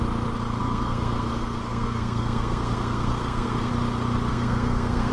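Husqvarna 701 Supermoto's single-cylinder four-stroke engine running at a steady cruising speed, with wind noise over the helmet camera. Near the end the engine note drops as the throttle is eased off.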